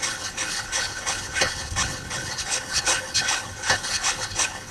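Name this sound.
rubbing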